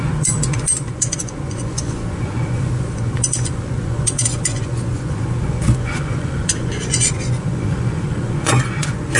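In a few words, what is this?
mixer beaters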